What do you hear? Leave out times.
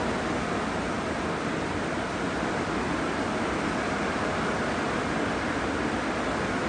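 Car wash spray arches pouring water down onto a car in a conveyor tunnel: a steady, loud hiss of falling water with no break, and a faint steady hum beneath it.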